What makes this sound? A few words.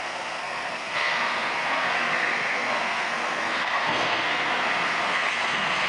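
hockey game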